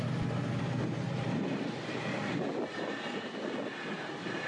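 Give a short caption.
A train running past on the line.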